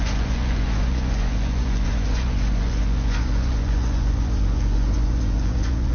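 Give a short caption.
Groundnut thresher running at a steady speed as vines are fed through it: a constant low machine hum under a dense rattling hiss of vines and pods being beaten, with a few sharp ticks.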